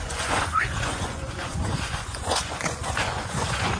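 Footsteps on a dry dirt path and grass, a few irregular steps.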